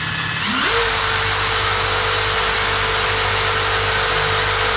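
Ryobi ONE+ 18V impact driver (PBLID02B) spinning free with no load, its motor running at part speed and then, about half a second in, rising to full speed and holding one steady whine. At full speed the bit holder turns at about 2,975 rpm, a little above the maker's rating; with no load the impact mechanism does not hammer.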